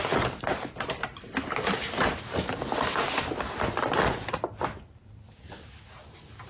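Paper shopping bag and packaging rustling and crinkling as folded shawls are pulled out and handled, in dense crackly bursts for about five seconds before turning to fainter fabric handling.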